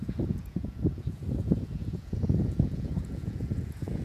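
Wind buffeting the microphone: an irregular low rumble of gusts with no steady tone.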